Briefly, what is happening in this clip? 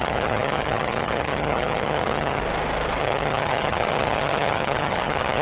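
Go-kart motor running at speed, heard very loud and close from on board the kart. Its note wavers gently up and down over a steady rumble.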